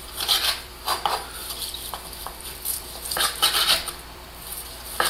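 Knife slicing through a cooked steak on a cutting board: a few faint scraping strokes of the blade.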